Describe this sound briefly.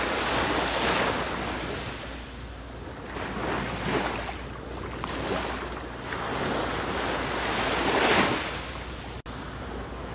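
Ocean waves surging and receding in several swells.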